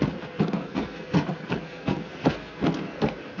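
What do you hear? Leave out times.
Boston Dynamics Spot robot dog working: a steady motor and fan whine, knocks as its arm works the door open.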